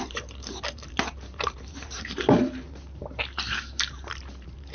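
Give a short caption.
Close-miked chewing of spicy instant ramen noodles, with many small wet mouth clicks.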